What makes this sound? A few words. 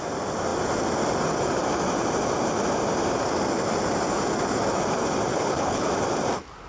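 gas torch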